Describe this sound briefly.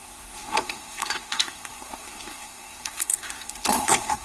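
Small screws and metal parts clicking and rattling against a metal console vault as they are handled, in scattered bursts.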